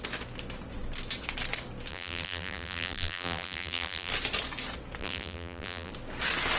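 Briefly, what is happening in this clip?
Foil wrappers of Optic basketball card packs crinkling and tearing as gloved hands rip them open, in a run of irregular crackles.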